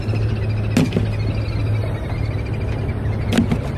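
Small fish being tossed aside as a catch is sorted, landing with short knocks and slaps: two in quick succession about a second in and another near the end. A steady low hum and a faint high twittering sit under them.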